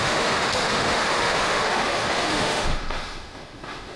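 A steady rushing, rustling noise with a single sharp click a little under a second in and a low thump near three seconds, after which it goes quieter.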